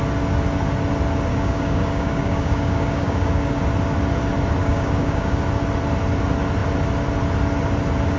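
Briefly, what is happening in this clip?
Inside a Class 166 diesel multiple unit under way: the underfloor diesel engine and transmission give a steady hum of several tones over a continuous low rumble from the running gear.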